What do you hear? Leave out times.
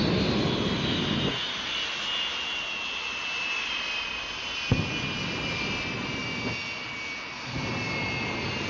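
Jet engines of a jet-powered fire truck running at full power.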